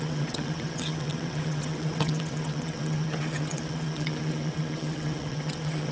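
Knife and fork cutting into a roast chicken with crispy skin in a metal sheet pan: faint scattered clicks and soft squelching, over a steady low hum.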